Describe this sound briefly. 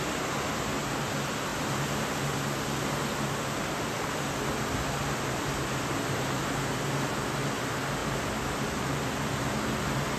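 Steady rush of air from the circulation fans and refrigeration of a walk-in dry-aging cooler, with a faint low motor hum underneath.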